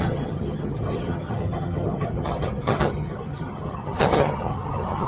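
Cabin sound of a PAZ 32054 bus under way: the steady low drone of its ZMZ-5234 V8 engine running on LPG, with body knocks and rattles, the loudest about three and a half seconds in. A row of short, high chirping squeaks repeats about three times a second throughout.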